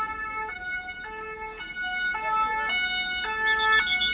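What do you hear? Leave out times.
Two-tone emergency vehicle sirens alternating steadily between a high and a low pitch, more than one sounding at once and out of step with each other.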